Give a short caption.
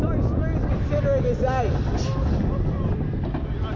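Roller coaster ride heard from the moving car: loud rushing wind buffeting the microphone over the rumble of the train running along the track through the drop. A few short yells from riders rise above it.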